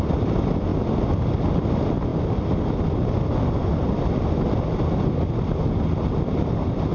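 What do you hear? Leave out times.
A car at high speed on a race track: a steady rush of wind and road noise over the body and microphone, with the engine's low drone underneath.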